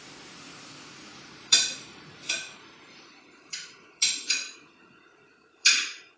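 Metal fork and spoon clinking against a ceramic dinner plate while eating rice: about seven sharp, ringing clinks, starting about one and a half seconds in and coming irregularly, half a second to a second apart.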